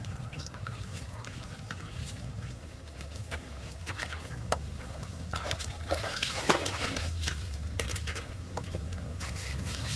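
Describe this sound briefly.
Water trickling and dripping, with many small crackling clicks from a wet woven bamboo sieve basket and leaves being handled while a fish is taken out of it.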